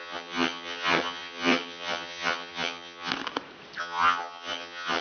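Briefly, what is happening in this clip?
A person biting and crunching hard frozen ice balls.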